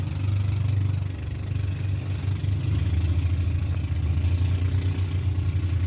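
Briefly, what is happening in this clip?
Motorized outrigger banca's engine running steadily under way, a loud constant low hum, with a hiss of wind and rushing water over it.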